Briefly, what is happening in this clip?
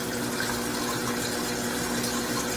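Aquarium filter running: a steady trickle of moving water with a constant low hum.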